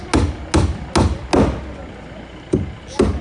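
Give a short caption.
Hammer blows on timber stair formwork (shuttering).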